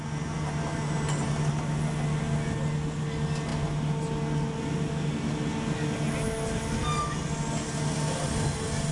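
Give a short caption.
The engine and machinery of the Great Elephant, a giant walking mechanical elephant, running with a steady low drone.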